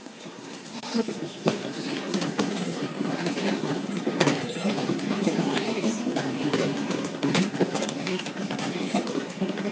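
A congregation getting to its feet: many chairs knocking and scraping, feet shuffling and clothes rustling. The clatter builds up about a second in and keeps going.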